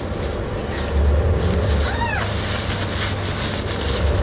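Newborn kitten giving one short, high mew that rises and falls, about two seconds in, over a low steady rumble.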